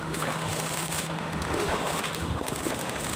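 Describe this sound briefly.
Paddle strokes in calm water from a small coroplast canoe: repeated dips and light splashes, with water dripping off the blade. A faint low hum runs beneath most of it.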